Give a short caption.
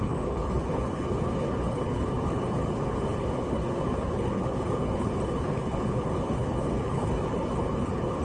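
Cessna 208B Grand Caravan's Pratt & Whitney PT6A turboprop engine and propeller running steadily, heard inside the cockpit on descent to land, with a thin, steady high whine over the drone.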